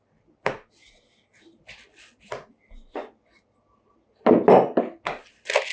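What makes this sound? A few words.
plastic wrap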